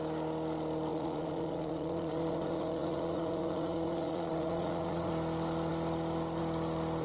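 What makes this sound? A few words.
lawn mower engine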